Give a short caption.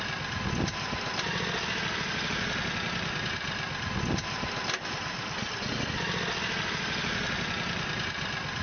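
A vehicle engine running steadily under a wide noisy hiss, with a few short knocks.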